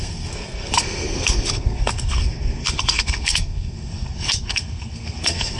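Handling noise from a Steyr Scout rifle and its sling: a dozen or so scattered sharp clicks and rattles, over a low rumble of wind on the microphone.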